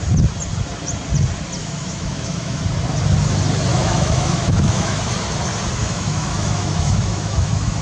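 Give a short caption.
Steady low hum of an engine running, over outdoor background noise.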